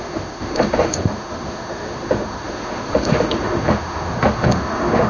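Dry-erase marker on a whiteboard: short, irregular strokes and taps as axes are drawn, a few of them with a thin high squeak.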